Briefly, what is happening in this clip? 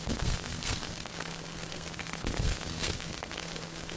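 Record player's stylus riding a vinyl record: steady surface hiss and a low hum.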